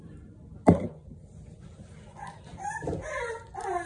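A sharp knock about a second in, then a four-week-old bully puppy crying in several high, wavering whines as it is dosed with dewormer from an oral syringe.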